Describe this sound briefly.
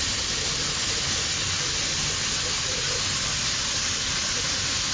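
CNC plasma torch cutting a steel beam: a loud, steady, high hiss of the plasma arc and cutting gas.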